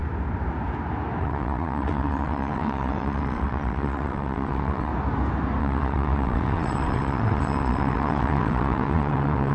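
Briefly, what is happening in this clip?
Road traffic: a steady rush of passing vehicles over a low rumble, slowly growing louder.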